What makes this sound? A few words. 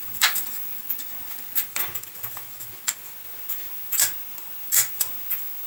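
handling noise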